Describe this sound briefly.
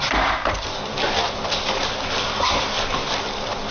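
Scattered small knocks, clicks and rustles of someone moving about and handling things.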